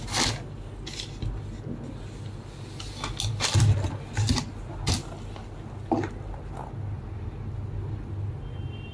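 Handling noise from a sneaker being turned over in its cardboard shoebox: scattered short rustles and taps of paper, cardboard and leather. The loudest cluster comes about three to five seconds in.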